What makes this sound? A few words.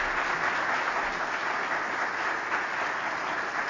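applause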